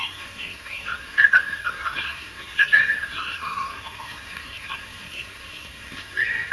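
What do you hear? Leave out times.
A person whistling a tune in four short falling phrases with pauses between them, over faint bird chirps.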